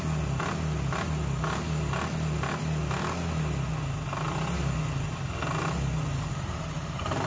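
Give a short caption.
Hero Super Splendor's single-cylinder four-stroke engine starting and running with blips of the throttle, with a heavy hammer-like knocking throughout, a rumbling 'gadgad' rather than a light tick. The mechanic traces the knock to play in a loose crankshaft.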